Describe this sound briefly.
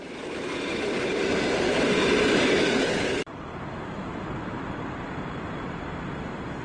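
A train running past on the tracks: a heavy, steady rumble with a low hum.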